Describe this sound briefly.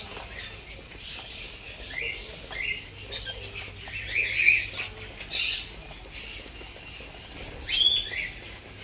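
Young helicopter budgerigars chirping and chattering, a busy scatter of short high calls with a few louder sharp bursts and some lower sliding calls in between.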